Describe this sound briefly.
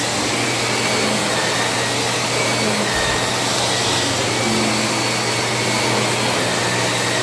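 Shark Rotator upright vacuum cleaner running steadily as it is pushed over plush carpet, a constant motor hum with a high whine.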